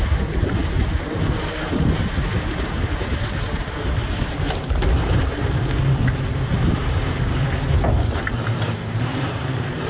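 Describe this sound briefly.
Wind buffeting a helmet-mounted phone's microphone: a low, uneven rushing that swells and dips in gusts.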